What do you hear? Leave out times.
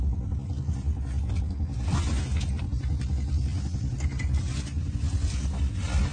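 Komodo dragon tearing at and dragging a goat carcass over rock and gravel.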